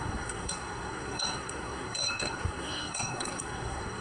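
A glass mixing bowl clinking sharply several times, each clink with a brief high ring, as a hand wearing gold rings mixes food in it and the rings knock against the glass.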